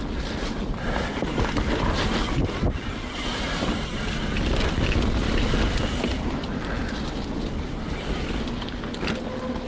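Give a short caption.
Mountain bike riding down dirt singletrack: tyres rolling over dirt and roots, with rattling knocks from the bike over bumps.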